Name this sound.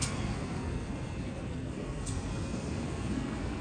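street traffic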